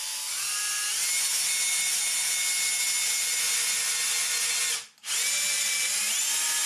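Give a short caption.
Cordless drill driver boring a 10 mm hole through a small wooden part with a metal twist bit, in three runs.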